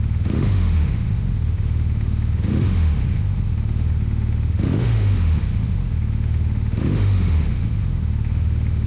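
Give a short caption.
BMW R1200RT's horizontally opposed twin-cylinder engine, breathing through the factory Akrapovič silencer, starting up and settling into a steady idle.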